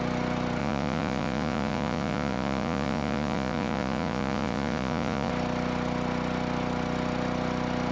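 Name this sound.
lawn mower engine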